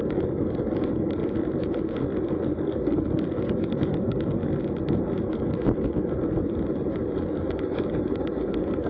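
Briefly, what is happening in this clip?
Steady rush of wind and road noise on a road bike's mounted camera at about 40 km/h, with small clicks and rattles throughout.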